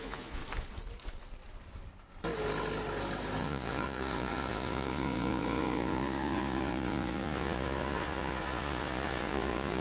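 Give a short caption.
Farm tractors driving past on a wet road.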